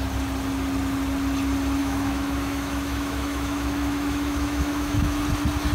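Covered frying pan of pork steaks cooking with a faint steady hiss, under a steady low hum whose pitch creeps slightly upward. A few low thumps come near the end.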